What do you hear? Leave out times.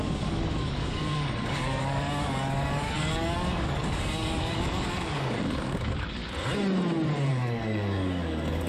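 Racing kart's engine heard from on board at speed, its pitch rising and falling through the corners.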